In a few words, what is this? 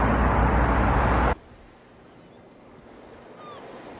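rumble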